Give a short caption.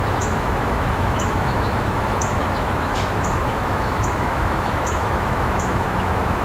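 Outdoor ambience.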